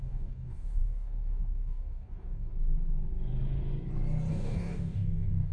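London bus engine rumbling, heard from on board. About three seconds in it grows louder and rises in pitch, with a hiss over it.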